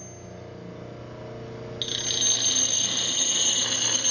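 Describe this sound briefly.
Bench grinder with a 100-grit aluminum oxide wheel running, with a steady motor hum.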